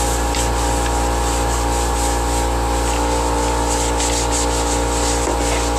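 Paper towel rubbing and scrubbing over a plastic air filter cover, a scratchy, uneven sound, over a steady background hum. One small click about five seconds in.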